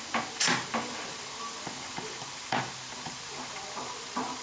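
Small clicks and taps from hand-soldering surface-mount parts on a circuit board, with a brief hiss about half a second in and one sharp click near the middle.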